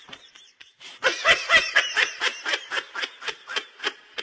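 Young monkey being tickled, giving a fast run of short laugh-like squeals, about six a second, starting about a second in.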